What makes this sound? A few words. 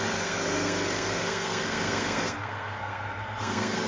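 bench polisher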